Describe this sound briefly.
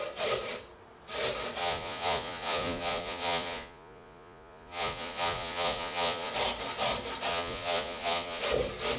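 Potato being grated on a flat handheld metal grater.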